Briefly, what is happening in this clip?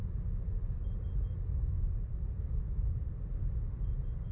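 Steady low rumble of road, tyre, wind and engine noise inside the cabin of a 2018 Mitsubishi Pajero Sport cruising at highway speed.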